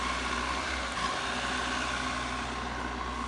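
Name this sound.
excavator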